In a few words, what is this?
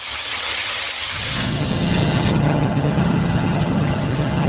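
plastic sheeting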